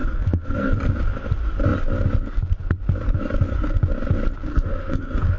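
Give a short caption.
Handlebar-camera sound of a dirt bike ridden along a rutted snow trail: the engine running under load with a heavy low rumble and frequent knocks and jolts from the bumpy track.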